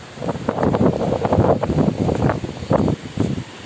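Gusty wind buffeting the phone's microphone in loud, irregular gusts, starting about half a second in and dropping off shortly before the end.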